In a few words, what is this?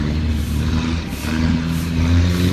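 engine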